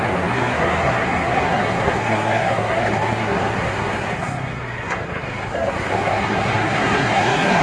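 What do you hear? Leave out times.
John Deere 5310 tractor's three-cylinder diesel engine running under load while levelling soil. The revs rise and fall several times, and a whine follows the engine speed.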